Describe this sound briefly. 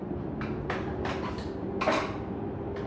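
Workshop sounds.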